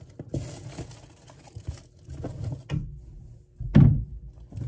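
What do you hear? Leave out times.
Close rustling and handling noise of clothing and a fabric strap.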